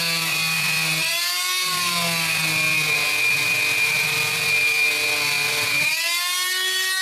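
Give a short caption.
Handheld rotary tool whining at high speed as its small abrasive bit grinds the steel laminations of an angle-grinder armature, taking off material to balance it. The whine sags in pitch each time the bit bites in.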